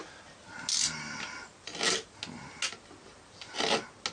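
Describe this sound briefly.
A utility knife scoring marking lines across wooden battens against a square.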